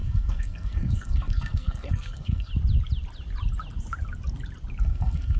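Creek water babbling and trickling, an uneven gurgling wash with small scattered plinks.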